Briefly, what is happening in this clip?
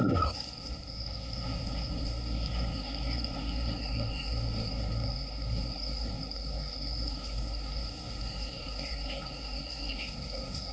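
Steady high insect drone with scattered short bird chirps.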